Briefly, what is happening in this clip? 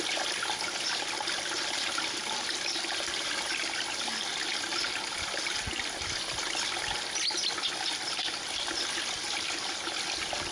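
Spring water trickling and burbling into a shallow pool.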